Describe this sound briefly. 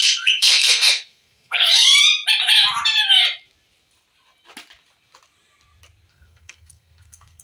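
Rose-ringed parakeet calling.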